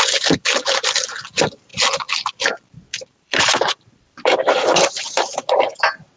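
Paper roses rustling and crinkling under the fingers as they are pressed and shifted, in short, irregular scrunches with brief silent gaps.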